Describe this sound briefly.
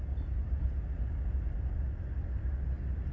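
A steady low outdoor rumble.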